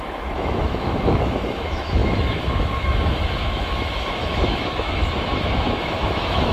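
CFM56-7B jet engines of a departing Boeing 737-800 on the runway: a steady rumble with a thin high whine running through it.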